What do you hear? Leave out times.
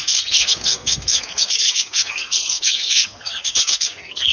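A flock of budgerigars chattering and chirping, a dense high-pitched twitter with many quick overlapping notes.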